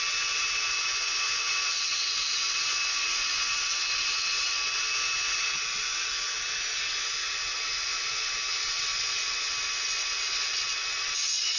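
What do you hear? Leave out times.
Dremel rotary tool running at high speed with a steady high whine, grinding back the door edge of a 1/43 scale model car body.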